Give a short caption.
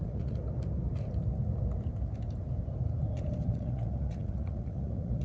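Hens pecking at a plastic chicken feeder.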